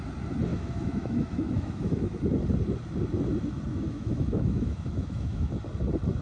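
Kubota M6040SU tractor's four-cylinder diesel engine running under load as its rear rotary tiller churns wet paddy mud: a loud, uneven low rumble.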